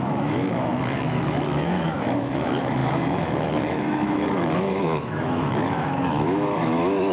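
Motocross bike engine at racing speed, its pitch repeatedly rising and falling as it revs up and drops back, with short dips in level about five seconds in and near the end.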